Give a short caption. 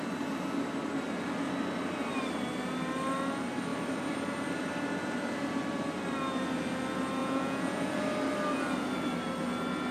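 Liebherr R 984C hydraulic excavator working: its diesel engine runs steadily under load, with hydraulic whines that rise and fall in pitch as the boom, arm and bucket move.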